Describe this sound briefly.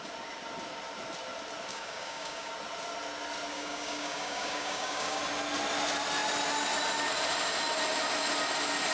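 British Rail Class 66 diesel locomotive passing close by, its two-stroke V12 diesel engine running with a steady hum that grows louder as it approaches.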